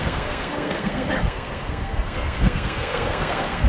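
Small lake waves washing and breaking against a rocky shore, with wind buffeting the microphone in gusts.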